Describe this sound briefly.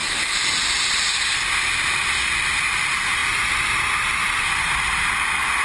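Freefall wind noise: a loud, steady rush of air blasting over a helmet- or body-mounted GoPro camera as a skydiver falls belly-to-earth.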